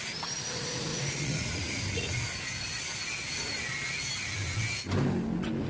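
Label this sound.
power tool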